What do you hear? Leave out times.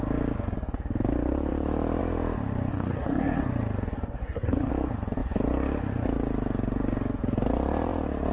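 Yamaha XT660R's 660 cc single-cylinder four-stroke engine through an Akrapovič titanium exhaust, riding a dirt trail.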